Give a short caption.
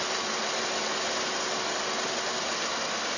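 Kubota ER470 combine harvester running while harvesting rice: a steady, loud mechanical din of engine and threshing machinery that holds constant throughout.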